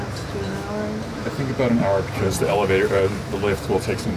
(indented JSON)
{
  "title": "soundwalk, Koli, Finland, Suomi, Suomen tasavalta - soundwalk, Koli",
  "date": "2010-06-18 12:30:00",
  "description": "Koli, soundwalk, introduction, ideas, words, Finland, WFAE, Hildegard Westerkamp, Suomi",
  "latitude": "63.10",
  "longitude": "29.82",
  "altitude": "91",
  "timezone": "Europe/Helsinki"
}